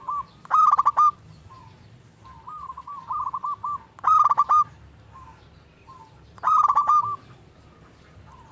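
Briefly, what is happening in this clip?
Zebra dove (perkutut) singing.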